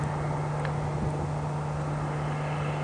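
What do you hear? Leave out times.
A vehicle engine running steadily at idle, giving a constant low hum with a rumbling haze over it.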